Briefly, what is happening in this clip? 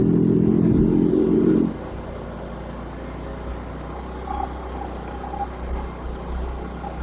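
Motorcycle engine running while riding.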